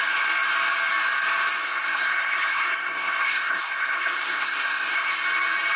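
Homemade copying wood lathe running, its carriage-mounted cutter shaving the spinning wooden workpiece: a steady motor whine over the hiss of wood being cut.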